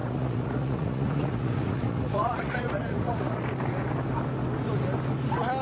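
Car engine idling steadily with a low, even hum.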